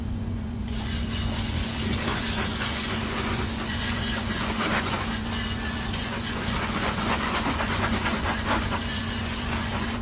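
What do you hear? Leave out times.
Water spray from a hand-held hose nozzle hissing against a metal engine casing as oven-cleaner degreaser is rinsed off.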